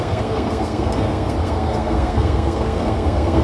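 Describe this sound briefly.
Running noise inside a JR East E235 series 1000 electric train car.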